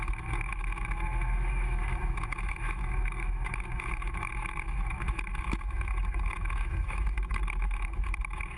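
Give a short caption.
ATV engine running steadily while riding a trail, its pitch rising and falling slightly with the throttle.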